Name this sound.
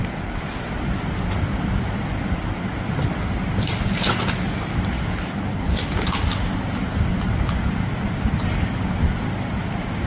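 clicks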